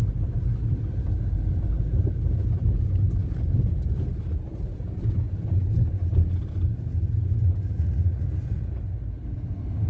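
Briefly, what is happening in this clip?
Low steady rumble of a vehicle travelling along a dirt road, mixed with wind buffeting the microphone.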